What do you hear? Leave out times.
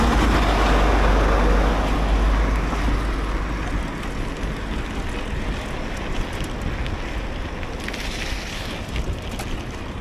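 Wind and road noise picked up by a DJI Action 3 action camera's microphone while riding a bicycle: a steady rush over a low rumble.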